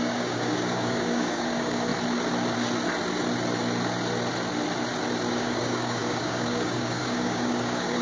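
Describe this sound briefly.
A steady machine-like drone with a constant low hum, like a motor or fan running, unchanged throughout.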